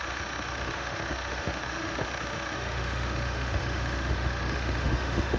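Case backhoe's diesel engine running, loud and close-up with the hood open. The sound starts abruptly just after the start and cuts off suddenly near the end.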